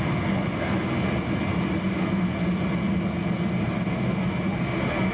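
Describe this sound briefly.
Airliner engines and cabin noise heard from inside the cabin while the plane taxis on the ground: a steady low drone that holds even throughout.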